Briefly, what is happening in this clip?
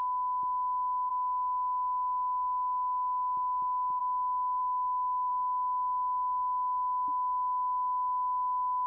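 A steady 1000 Hz sine tone from the simulation's listener audio.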